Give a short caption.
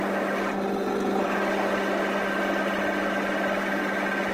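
Benchtop drill press running steadily, its twist bit boring through a metal crank handle, a constant motor hum under the rasp of the bit cutting metal.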